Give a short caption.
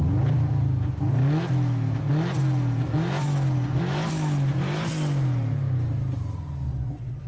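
2003 Subaru Impreza WRX's turbocharged 2.0-litre flat-four engine revved in about six quick throttle blips, each climbing and falling back.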